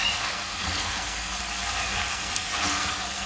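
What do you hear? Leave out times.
Sliced potatoes and masala sizzling in an aluminium pot as a silicone spatula stirs them.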